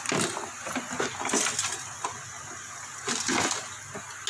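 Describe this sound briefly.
Irregular sharp plastic clicks, knocks and rustling as hands handle wires and fit connectors on an air cooler's control circuit board and plastic housing.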